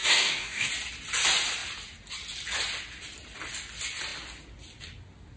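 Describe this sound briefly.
Rustling and brushing of leafy crown imperial fritillaria stems being handled and turned in the hands, in short soft bouts.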